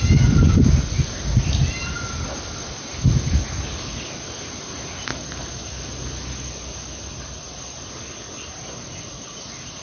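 Steady high-pitched chorus of insects, with low muffled rumbles through the first two seconds and again about three seconds in.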